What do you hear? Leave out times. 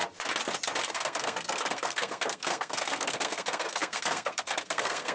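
Hail and heavy rain pelting down: a dense, steady crackle of many small impacts striking the ground and roofs.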